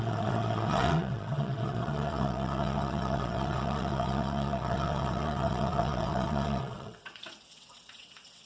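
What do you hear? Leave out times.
4.3L Mercruiser V6 sterndrive engine running steadily.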